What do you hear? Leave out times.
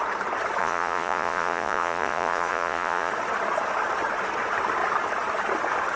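Shallow rocky stream flowing steadily over and between stones, an even, unbroken rush of water.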